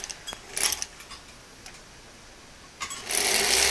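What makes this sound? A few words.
sewing machine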